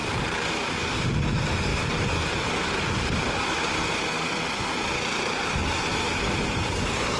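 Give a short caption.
Turbine helicopter running on the ground with its rotor turning before takeoff: a steady turbine whine.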